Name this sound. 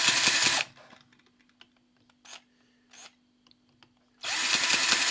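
drill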